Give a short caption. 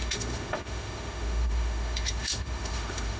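Scattered small metallic clicks and ticks of a screwdriver seating in and turning the shell carrier pivot screw in a Marlin 1894 lever-action rifle.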